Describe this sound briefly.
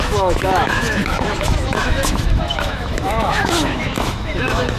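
Pickleball paddles hitting a plastic ball, with the ball bouncing on the hard court: frequent sharp pops, many of them overlapping from several courts at once, over the chatter of players' voices.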